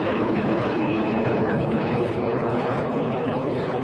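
Jet aircraft passing low overhead: a loud, steady engine noise with a thin high whine that slowly drifts down in pitch, beginning to ease off near the end.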